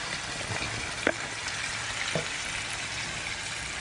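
Floured chuck roast browning in hot grease in a frying pan: a steady sizzle, with two small pops about one and two seconds in.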